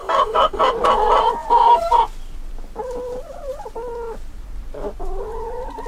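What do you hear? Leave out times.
Several hens clucking and calling together in a coop, with overlapping drawn-out calls and scattered short clicks.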